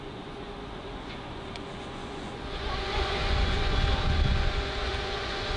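A car engine running with a steady hum; the engine sound swells about three seconds in, stays loud for a second or two, then eases slightly.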